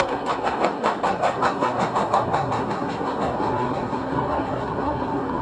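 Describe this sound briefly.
Motorcycle engine running on the move, with wind rushing over the microphone.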